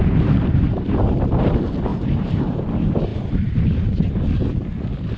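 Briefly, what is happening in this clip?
Wind buffeting the camera's microphone.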